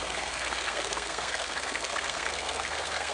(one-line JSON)
{"title": "中路坑溪, 桃米里 Puli Township - Stream sound", "date": "2016-07-13 07:26:00", "description": "Stream sound\nZoom H2n Spatial audio", "latitude": "23.94", "longitude": "120.92", "altitude": "492", "timezone": "Asia/Taipei"}